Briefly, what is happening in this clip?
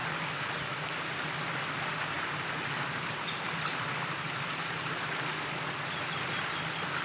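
Steady rushing of a flowing stream, with a low constant hum beneath it and a few faint, short high calls.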